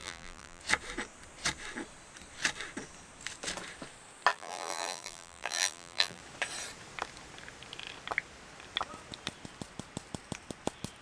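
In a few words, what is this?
dishes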